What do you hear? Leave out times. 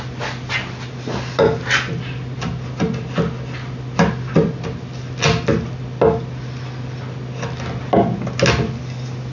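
Wide timber-framing chisel paring the bottom of a housing in a timber beam by hand: a dozen or so short, irregular scraping and shaving strokes of steel across the wood grain.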